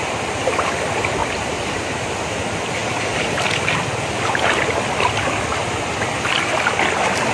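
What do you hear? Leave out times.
Shallow rocky stream rushing steadily, with a few splashes as a person wades and crawls through the water.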